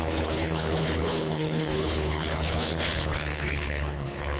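Grass track racing sidecar outfit's engine running hard at high revs as it slides past close by. The pitch wavers slightly and the sound eases a little near the end.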